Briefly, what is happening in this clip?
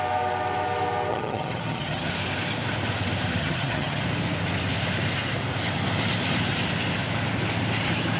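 Diesel freight locomotive's horn sounding the grade-crossing signal, long, long, short, long, over the rumble of the passing locomotives' engines. After the horn, the tank cars roll by with a steady clickety-clack of wheels over rail joints.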